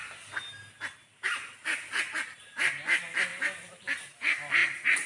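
A series of short animal calls, several a second, coming thicker and louder through the second half.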